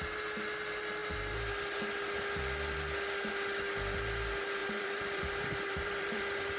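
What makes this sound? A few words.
electric drill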